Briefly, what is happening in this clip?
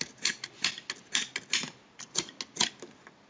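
Utility knife blade scraping and clicking in short, irregular strokes against the metal battery contacts of a flash's battery cover, scraping off dried battery-leak residue.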